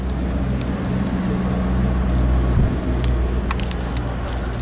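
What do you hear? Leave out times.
Container freight train rolling past on the near track.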